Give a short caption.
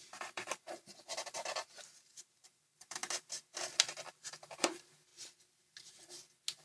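A square of origami paper rustling and crinkling as it is folded and creased by hand, in three bursts of handling with short pauses between them.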